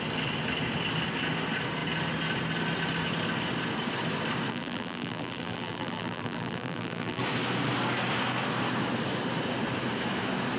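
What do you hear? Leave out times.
Ribbon rail train rolling past.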